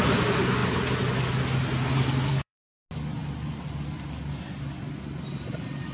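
Steady low hum over outdoor background noise, cut off by a half-second dropout about two and a half seconds in; after it the hum is quieter, with a short high rising chirp near the end.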